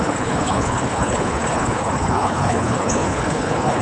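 Insects trilling steadily in a continuous high-pitched pulsing buzz, over a low, even outdoor background hum, with a few faint, short bird chirps.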